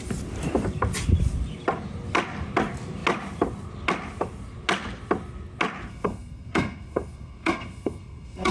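Sharp knocks and clicks on WPC composite deck tiles as they are fitted together at a joint, about a dozen at an irregular pace of roughly two a second, starting about one and a half seconds in.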